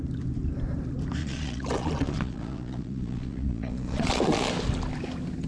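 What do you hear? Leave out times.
Electric trolling motor humming steadily, pushing a small skiff.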